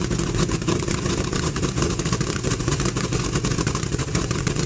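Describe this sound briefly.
De Tomaso Pantera's V8 engine running steadily through its exhaust.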